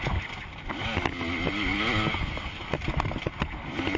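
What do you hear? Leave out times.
KTM dirt bike engine revving up and falling back over and over as the rider accelerates and backs off, with hiss on the microphone.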